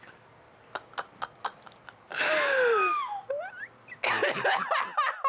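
People laughing: short giggles at first, then a high falling cry about two and a half seconds in, and loud hearty laughter for the last second and a half.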